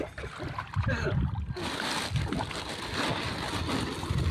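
Water sloshing and splashing, joined about two seconds in by a steady rushing noise.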